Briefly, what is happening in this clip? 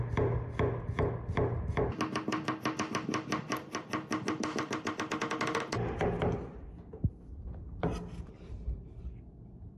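Kitchen knife chopping on a cutting board.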